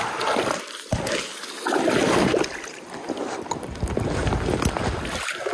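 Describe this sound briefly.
Shallow stream water splashing and sloshing in irregular surges as a large king salmon is wrestled and handled by hand in the shallows.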